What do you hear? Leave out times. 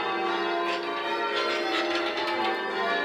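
Church bells rung in changes, English full-circle change ringing: a steady, unbroken run of bell strikes, each note ringing on under the next.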